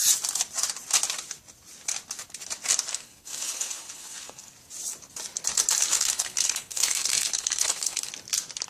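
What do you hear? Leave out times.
Hockey trading card pack wrappers crinkling and being torn open as the packs are handled.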